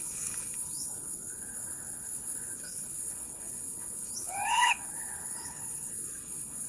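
A baby monkey gives a single short coo about four seconds in, about half a second long, rising then falling in pitch. It stands clearly above a steady high hiss and a few faint, short chirps.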